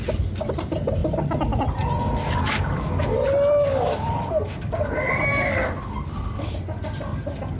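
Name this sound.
rooster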